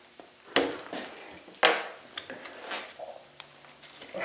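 Sharp clicks and knocks from working loose the oil filler cap on a Makita MAC5200 air compressor's pump by hand. Two loud knocks come about a second apart, followed by several lighter ticks.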